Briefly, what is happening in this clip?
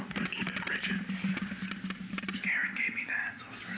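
A censor bleep.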